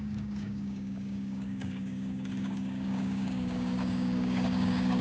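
Ski-Doo snowmobile engine running at a steady pitch, growing louder as the machine comes closer.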